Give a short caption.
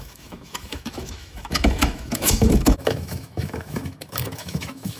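Cardboard box being opened and handled by hand.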